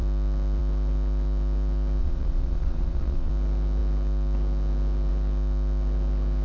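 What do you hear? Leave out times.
Steady electrical mains hum with a stack of higher buzzing overtones, loud and unchanging, from the recording setup.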